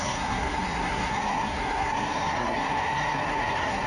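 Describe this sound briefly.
Tsukuba Express commuter train running underground, heard from inside the car: a steady rumble of wheels and running gear with a steady whine on top.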